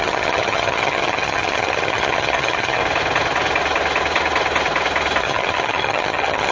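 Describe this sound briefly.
Diesel engine idling with a steady, even clatter.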